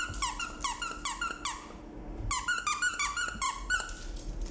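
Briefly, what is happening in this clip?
Squeaker inside a plush dog toy squeezed over and over.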